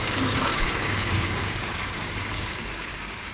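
Sliced potatoes and sausage sizzling in an uncovered frying pan, a steady hiss that slowly fades toward the end.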